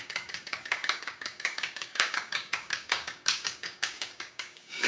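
Hands clapping quickly and irregularly, a rapid run of sharp claps several times a second.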